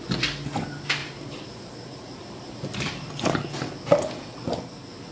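Pieces of winter melon being dropped into a wok of water just coming to the boil. About eight short splashes and knocks come at uneven intervals over a faint steady background.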